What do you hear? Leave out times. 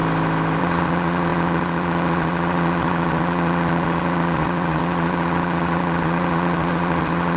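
Circular sawmill running steadily, its power unit engine turning the big circular blade without cutting.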